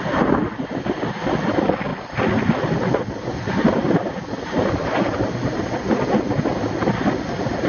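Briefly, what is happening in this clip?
Steady wind rush buffeting the microphone of a camera on a road bike riding at about 21 to 27 mph, mixed with the rumble of tyres on the road.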